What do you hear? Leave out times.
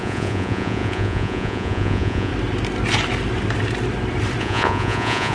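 Gloved hands pressing a pork cutlet into panko breadcrumbs: soft crackles and plastic-glove rustling over a steady low background hum.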